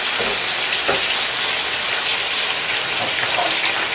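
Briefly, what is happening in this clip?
Meatballs sizzling in a frying pan: a steady crackling hiss of frying fat.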